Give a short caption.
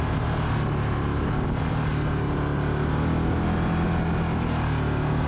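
Side-by-side off-road vehicle's engine running while driving over sand, heard from inside the cab.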